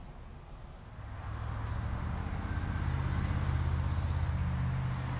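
A motor vehicle's engine running close by: a steady low hum that swells in about a second in and holds.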